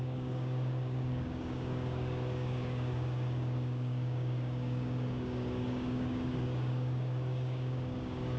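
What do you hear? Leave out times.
Beechcraft Baron's twin piston engines and propellers droning steadily, heard from inside the cockpit: a strong, even low hum over a rush of noise.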